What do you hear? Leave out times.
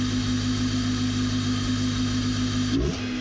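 2004 Honda Accord 2.4-litre DOHC four-cylinder engine running at idle with a steady hum, which the owner calls a "whoo" at idle.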